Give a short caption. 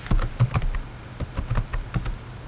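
Typing on a computer keyboard.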